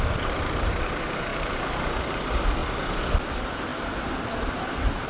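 Bus engine running at the kerb, a low rumble that is heaviest in the first second and eases after.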